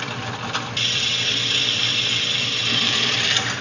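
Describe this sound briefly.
Drill press boring holes through a steel bar.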